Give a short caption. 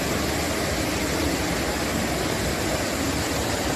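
Steady rush of water from a tall indoor waterfall, a sheet of water pouring down a wall into a pool.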